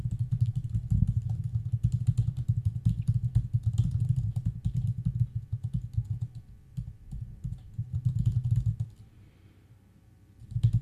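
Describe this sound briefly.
Typing on a computer keyboard: fast runs of keystrokes that stop briefly a few times before going on.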